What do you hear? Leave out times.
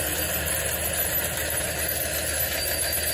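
John Deere tractor's diesel engine running steadily under load as it pulls a roller/crimper through a cereal rye cover crop.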